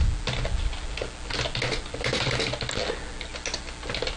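Typing on a computer keyboard: a run of soft, irregular key clicks.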